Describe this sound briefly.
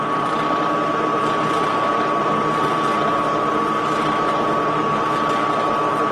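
Metal lathe running steadily under a turning cut, a constant mechanical whir with a steady high whine, as the carbide insert cuts the part and sheds chips.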